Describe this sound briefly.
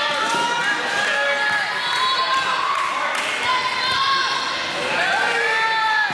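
Echoing gymnasium background: many short squeaks and scattered voices, with occasional thuds, at a steady level throughout.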